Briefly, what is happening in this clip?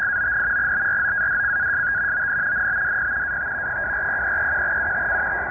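NAVTEX marine broadcast from Iqaluit Coast Guard Radio (VFF) on 8415 kHz, heard through a Tecsun H-501X shortwave receiver's speaker in upper sideband: a steady, unbroken data tone over shortwave hiss. The signal is strong enough that it decodes cleanly into text as it is received.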